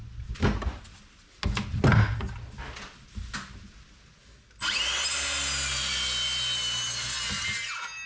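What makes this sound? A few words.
circular saw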